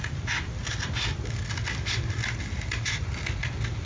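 Scissors snipping through a flattened cardboard toilet-roll tube in a run of faint, short cuts, about three a second.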